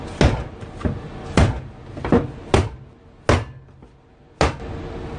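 Bread dough being slapped and thrown down hard on a wooden cutting board: about six sharp smacks, irregularly spaced, roughly one a second.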